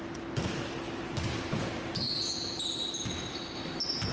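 A basketball being dribbled on a wooden hardwood court, bouncing about twice a second. Shifting high-pitched tones sound over it.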